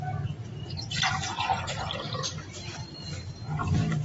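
Fresh water poured from a plastic pitcher into a drinking glass: a faint trickling and splashing.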